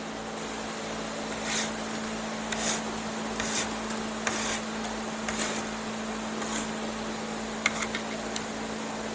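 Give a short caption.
Steady electrical hum with a dozen or so short, light scratchy ticks and rustles of a strand of chair cane being threaded and pulled through the woven cane.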